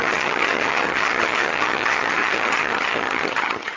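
Audience applauding: a dense, even patter of many hands clapping, dying away near the end.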